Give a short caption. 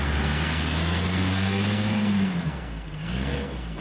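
UAZ-469 off-roader's engine revving hard under load as it churns through deep mud, rising and falling in pitch over and over, with brief drops between the pushes.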